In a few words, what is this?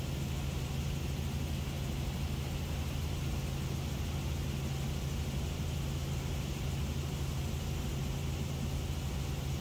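helicopter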